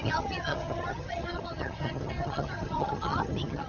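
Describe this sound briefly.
People's voices exclaiming and laughing over a low rumble.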